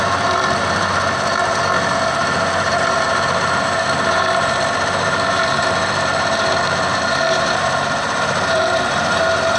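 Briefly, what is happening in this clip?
CNC milling machine cutting a metal plate with an end mill under cutting oil: a steady machining noise with a held tone through it, swelling a little now and then as the cutter works.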